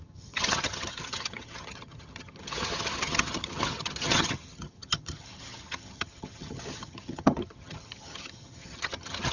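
A fast-food paper bag and its food packaging rustling and crinkling as they are handled and opened, with a few sharp clicks.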